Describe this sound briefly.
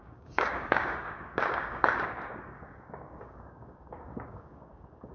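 Series of loud outdoor bangs, each with a long echoing tail.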